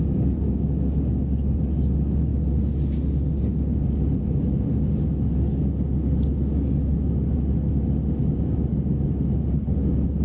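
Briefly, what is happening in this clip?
Steady low rumble inside the cabin of an Airbus A320-family airliner climbing after takeoff: the jet engines at climb power together with airflow over the fuselage.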